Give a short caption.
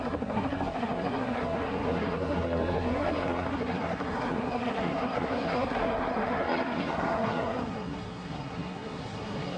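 Bell 206 JetRanger helicopter, its Allison 250 turboshaft and rotor running as it lifts off into a low hover.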